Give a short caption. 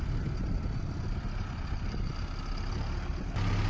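Mahindra Arjun Novo 605 DI 4WD tractor's four-cylinder diesel engine running at a steady speed as it drives through mud.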